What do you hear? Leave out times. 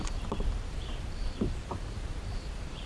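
Wind rumbling on the microphone and water sloshing against a kayak hull.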